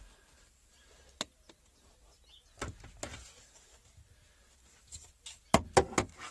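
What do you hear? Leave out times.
Scattered knocks and clicks from handling and tools against the car's sheet-metal body.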